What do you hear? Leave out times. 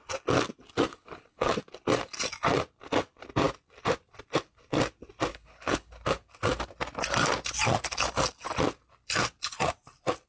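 Hard ice cubes being bitten and chewed close to the microphone.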